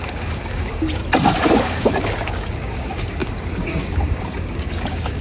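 Water splashing and trickling against the side of a boat as hands work in the water, loudest briefly about one and a half seconds in, over a low steady hum.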